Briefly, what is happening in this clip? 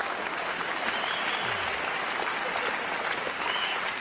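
Large theatre audience applauding.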